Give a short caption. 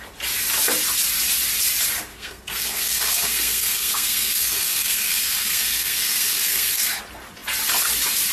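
Water spraying from a salon shampoo-basin hand sprayer onto hair and into the basin, rinsing out hair dye.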